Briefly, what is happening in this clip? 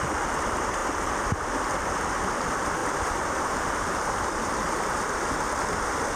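River rapids rushing steadily over and between rocks, with a few brief low bumps.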